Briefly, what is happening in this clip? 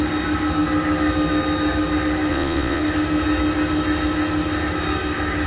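Steady mechanical drone: several constant tones over a low rumble.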